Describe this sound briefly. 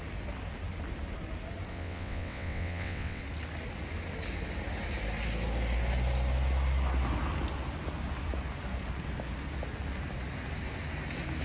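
Steady rain and wet-street hiss, with two vehicles passing over the wet road.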